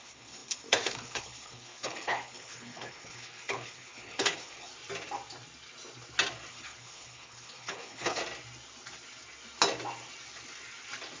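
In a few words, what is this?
spoon on pan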